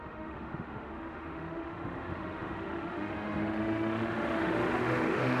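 EU07 electric locomotive pulling a passenger train away and approaching: a steady hum of motors with several low tones that step in pitch, under growing wheel-on-rail rumble, getting steadily louder as it comes closer.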